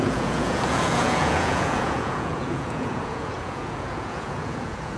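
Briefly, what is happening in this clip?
Street traffic.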